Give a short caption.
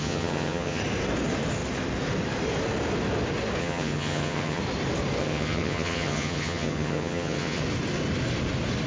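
Double-stack intermodal container cars of a freight train rolling steadily over a level crossing.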